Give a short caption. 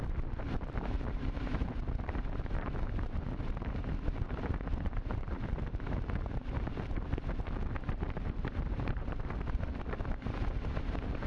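Wind buffeting the microphone on a motorboat running at towing speed, over the boat's steady engine drone and the rush of its wake.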